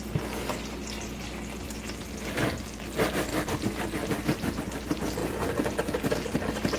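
Chicken breasts frying in olive oil and butter: a steady sizzle with fine crackles. From about two and a half seconds in, kosher salt poured from its cardboard box into a small dish adds a denser, grainier crackle.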